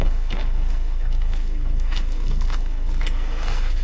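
A person drinking from a plastic squeeze bottle: short wet gulps and crinkles of the plastic, over a steady low hum.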